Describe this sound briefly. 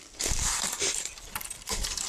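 Footsteps crunching through dry leaf litter and fallen sticks, with twigs and branches brushing and snapping as a person forces a way through dense scrub. Irregular sharp cracks.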